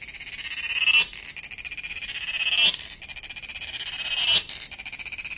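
Cicada singing: a high-pitched, rapidly pulsing buzz that swells over about a second and a half to a sharp peak, drops back and builds again, three times.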